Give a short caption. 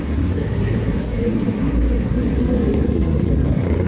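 Daihatsu All New Terios driving slowly.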